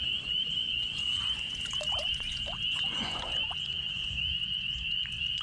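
A chorus of frogs trilling steadily at a high pitch, over a low rumble. Near the end come loud knocks and rustling close to the microphone.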